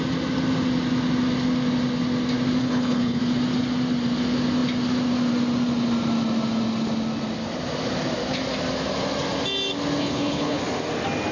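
Massey Ferguson 8740 S tractor towing a Massey Ferguson 2270XD large square baler drives past close by, its engine running with a steady drone that dips a little past the middle and then rises again. A single sharp clank comes near the end.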